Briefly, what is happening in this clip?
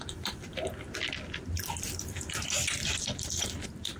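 Close-miked eating sounds: wet chewing and lip-smacking of braised pork leg and rice, with many irregular sharp clicks and sticky mouth pops.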